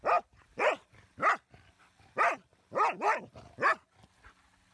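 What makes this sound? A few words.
dog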